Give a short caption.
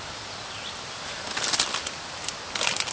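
Steady outdoor woodland hiss with faint bird chirps.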